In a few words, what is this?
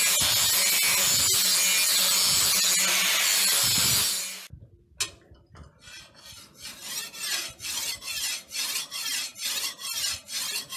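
angle grinder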